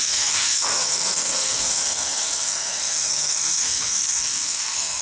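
A steady high hiss that starts suddenly and slowly fades.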